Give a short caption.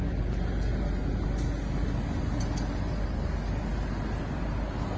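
Steady roadside traffic noise: vehicle engines running close by, with a heavy low rumble.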